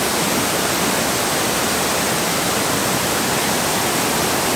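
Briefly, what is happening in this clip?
Tomara waterfall: water cascading in many thin streams down a rock face and splashing onto stones below, a steady, unbroken rush.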